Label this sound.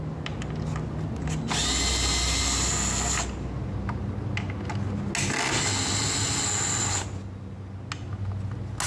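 electric screwdriver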